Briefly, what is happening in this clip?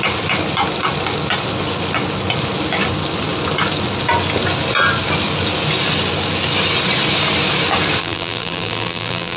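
Water spinach and dried shrimp stir-frying in a nonstick wok: a steady sizzle.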